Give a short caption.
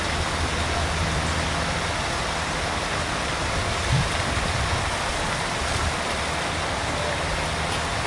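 Steady outdoor background noise: an even hiss with an on-and-off low hum underneath.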